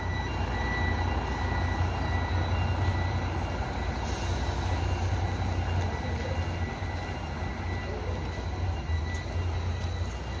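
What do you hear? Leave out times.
Scania K420 rear-engined coach pulling away and turning.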